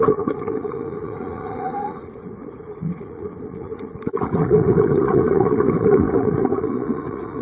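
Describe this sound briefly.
Underwater scuba breathing.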